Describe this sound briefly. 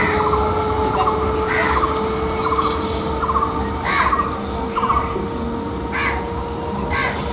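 A faint, steady whine from a distant approaching EMU electric train, rising slowly in pitch. Birds call over it several times in short, sharp calls.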